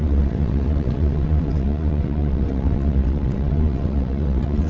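Waratah B-set electric train running, heard from inside the carriage: a steady low rumble of wheels and running gear, with a faint steady whine from the IGBT-VVVF traction inverter and motors.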